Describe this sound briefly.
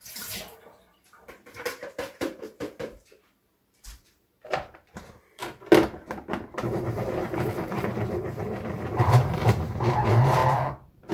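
Plastic salad spinner drying rinsed lettuce: clatter as the basket and lid are handled.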